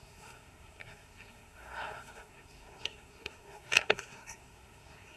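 A five-week-old Japanese Spitz puppy padding over wet concrete with scattered light taps, then a cluster of sharp knocks and rubbing about three and a half seconds in as it pushes its body against the GoPro.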